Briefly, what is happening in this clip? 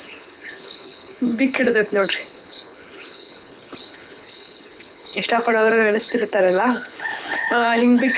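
Crickets chirping steadily in a high, pulsing drone.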